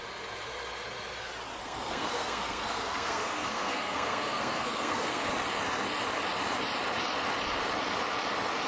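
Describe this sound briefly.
Hose-fed gas torch burning with a steady hissing roar as it heats a sheet-metal tank seam for soft soldering.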